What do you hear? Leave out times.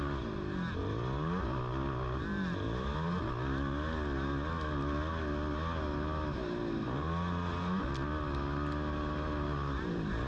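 ATV (quad) engine heard close up from on board, revving hard under racing throttle.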